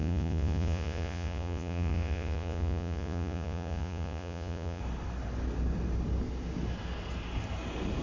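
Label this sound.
diesel engine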